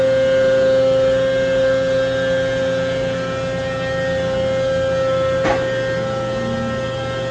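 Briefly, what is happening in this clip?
Steady electrical hum made of several fixed tones, the strongest a mid-pitched drone.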